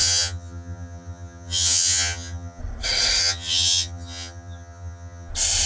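Barn owls in a nest box giving about six short, harsh hissing calls, each under a second long and spaced roughly a second apart, over a low steady hum.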